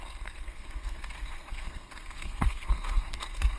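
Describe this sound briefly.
Wind rumbling on a helmet-mounted camera's microphone as a mountain bike rolls over a gravel trail, with a few knocks and rattles from the bike over the bumps.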